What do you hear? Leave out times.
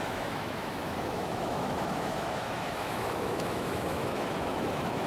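Strong sea surf breaking and washing up a coarse dark-pebble beach, a steady rush that eases and builds again as the waves come in.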